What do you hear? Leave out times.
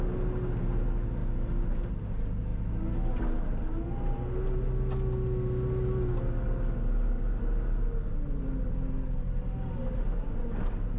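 Diesel engine of a wheeled teleskid skid steer running under load while it pushes snow with a box snow pusher, heard from the cab. Its pitch rises and falls several times with throttle and load, and there are a couple of sharp knocks.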